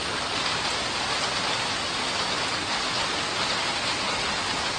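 Steady hiss of rain falling, an even wash of noise with no single impacts standing out.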